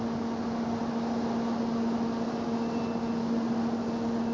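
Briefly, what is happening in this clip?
Steady mechanical hum: a constant low drone in two notes over an even rushing noise.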